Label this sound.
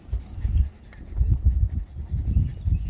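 wind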